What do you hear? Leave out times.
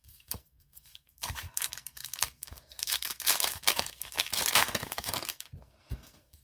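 A trading-card pack's wrapper being torn open and crinkled by hand: a few light clicks.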